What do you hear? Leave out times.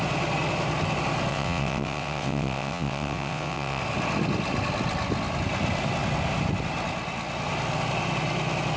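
John Deere 4020's 6.6-litre six-cylinder diesel engine running steadily.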